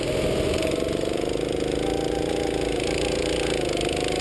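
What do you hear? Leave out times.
Go-kart engine running hard under the driver, its pitch repeatedly rising and falling as the throttle is opened on the straights and eased for the corners.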